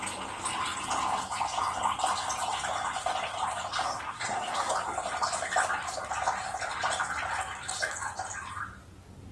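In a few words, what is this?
pouring water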